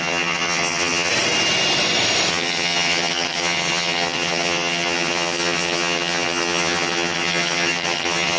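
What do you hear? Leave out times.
ART-1325V vertical CNC router working an MDF sheet held on its vacuum table: a loud, steady machine noise with a high spindle whine.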